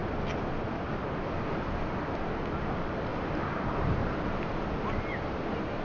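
Steady wind noise buffeting an outdoor microphone, a dense, even rumble with no clear events.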